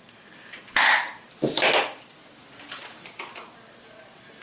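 Kitchen clatter while food is being served: two short scraping knocks from dishes and utensils being handled, one about a second in and a second one just under a second later.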